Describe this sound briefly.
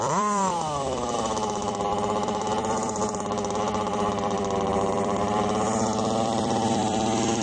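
1/5-scale gas RC buggy's small two-stroke engine revving up and down over and over as the throttle is worked, with sharp climbs in pitch between stretches of steadier running.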